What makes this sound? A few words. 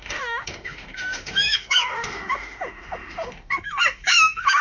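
puppy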